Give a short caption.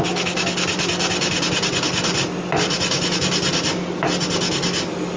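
Wooden block rubbed back and forth along a steel kitchen-knife blade with wet emery powder paste, a steady gritty rubbing that polishes out rust and scratches to bring back the whetstone-mark finish.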